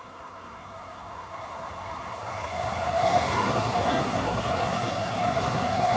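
SBB regional electric multiple unit approaching and passing close at speed: wheel and running noise grows louder over the first three seconds and then stays loud, with a steady whine through it.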